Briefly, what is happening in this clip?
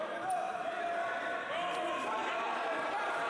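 Wrestling shoes squeaking on the mat in short rising-and-falling squeals as two wrestlers grapple and one shoots for a takedown. Spectators' and coaches' voices carry on underneath in a large gym.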